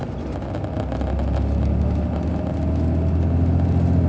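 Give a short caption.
MCI D4500CL coach's Caterpillar C13 diesel engine and Allison B500 automatic transmission heard from inside the bus under way.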